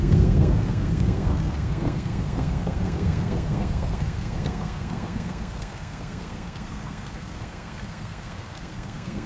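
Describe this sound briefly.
Recorded rainstorm: steady rain with rolling thunder.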